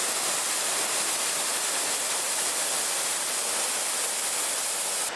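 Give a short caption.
Steady rush of water falling down a partly frozen waterfall.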